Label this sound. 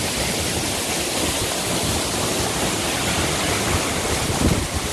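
waterfall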